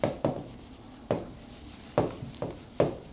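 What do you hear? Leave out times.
Marker pen writing on a whiteboard: about a dozen short, irregular pen strokes as letters are written.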